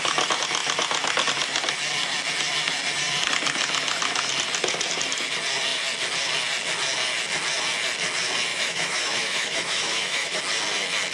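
Wind-up chattering teeth and a wind-up waddling duck running together: a rapid, steady clatter of clockwork clicks and plastic rattling.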